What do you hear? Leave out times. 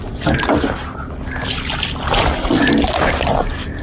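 Irregular knocks and splashing around a small boat on the water.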